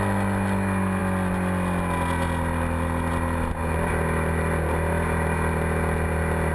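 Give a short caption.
A Suzuki SV650's 645 cc V-twin engine running hard around a race track, its note rising under acceleration and falling as the rider slows for corners, several times over. Steady wind rush is heard from a camera mounted on the bike.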